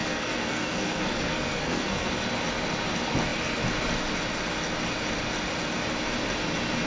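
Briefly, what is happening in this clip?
Steady hiss with a few faint steady hum tones underneath: the background noise of the recording, with no other sound standing out.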